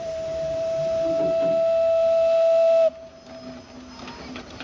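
Steam whistle of a small narrow-gauge 0-6-0 well tank locomotive, giving one long steady blast about three seconds long that grows louder and then cuts off sharply.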